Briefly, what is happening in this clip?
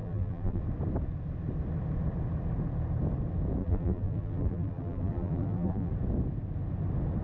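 Dodge Ram 3500 pickup driving on a dirt road: a steady low rumble of engine and tyres, with wind buffeting the microphone.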